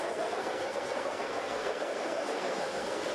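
G-scale model train rolling along its track, a steady running clatter of wheels on rail.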